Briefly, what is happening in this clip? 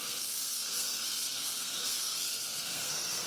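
Propane gas torch burning steadily with an even hiss, heating a copper model-locomotive boiler to silver-soldering temperature.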